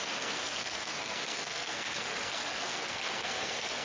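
Heavy rain falling steadily on pavement and leaves: an even hiss with scattered drop ticks.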